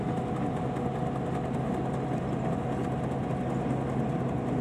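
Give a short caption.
Homemade Vietnamese rice combine harvester running steadily while it cuts rice: a constant engine and machinery hum holding several fixed tones, with no change in pace.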